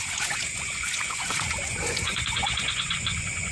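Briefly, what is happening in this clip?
A frog calling.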